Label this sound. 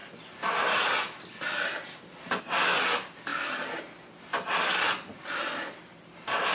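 hand plane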